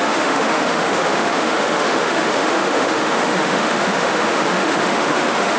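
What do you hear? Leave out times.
Steady rain falling: an even, unbroken hiss with a few faint single drop ticks.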